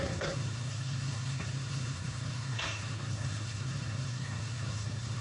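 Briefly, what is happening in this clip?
Diced pork and onion sizzling in a nonstick wok as a wooden spatula stirs and knocks against the pan, over a steady low hum.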